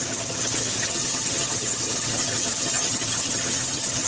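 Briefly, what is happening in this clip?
Old top-loading washing machine filling its empty tub: a stream of water pours from the fill inlet and splashes into the basket with a steady rush. A steady low hum runs underneath.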